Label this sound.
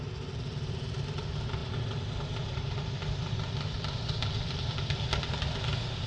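race car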